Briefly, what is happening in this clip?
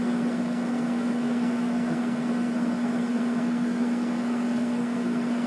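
Steady low hum with a constant even hiss, unchanging throughout: room tone.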